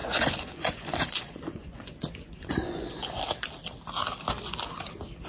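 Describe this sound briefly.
Close-miked crunching and chewing of a mouthful of combined freezer and humidifier frost: dense runs of crisp crackles as the soft, snow-like ice is bitten and crushed, broken by a couple of short pauses.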